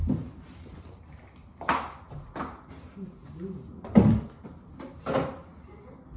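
Wooden dining chairs being carried in and set down, giving a string of about five separate knocks and thuds of wood on the floor and table; the loudest comes about four seconds in.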